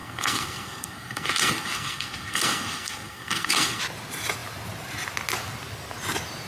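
Knife made from a file carving a wooden spindle stick, sharp short cutting strokes about once a second with fainter scraping between them as slivers are shaved off the wood.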